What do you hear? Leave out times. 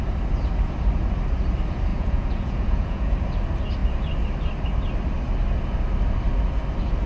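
Steady low rumble from a large container ship passing close to the shore, mixed with wind on the microphone. A faint steady hum and a few faint high chirps sit above it.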